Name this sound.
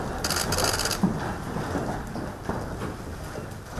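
camera shutter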